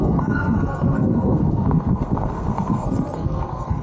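Electric mobility scooter riding over a rough gravel road: a steady rumble of tyres with a constant rattle of small knocks, and a thin, high wavering whine from its motor that drops out partway and comes back higher about three seconds in.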